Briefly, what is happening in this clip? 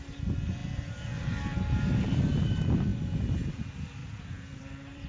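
Radio-controlled model aeroplane's engine and propeller droning steadily as the plane flies past and climbs overhead.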